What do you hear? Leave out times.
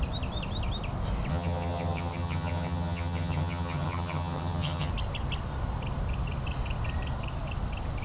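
A songbird singing.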